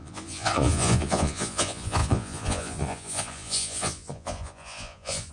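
A keyboard's packaging box being opened and handled by hand: irregular knocks, taps, scrapes and rustles, loudest a little after half a second in.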